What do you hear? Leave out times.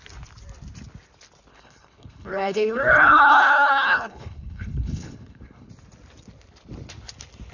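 Excited laughing and squealing from a toddler and an adult playing chase, in about eight loud bursts with quieter gaps between, several of them high and falling in pitch.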